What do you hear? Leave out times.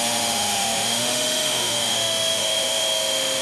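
Two-stroke chainsaw running steadily under load as it rips a log lengthwise in a chainsaw mill.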